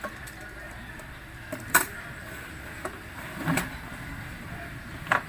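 Four short, sharp clicks and knocks, spread a second or two apart, as a metal square and a pencil are set down and handled on a wooden plank while it is marked for cutting. A faint steady low hum lies underneath.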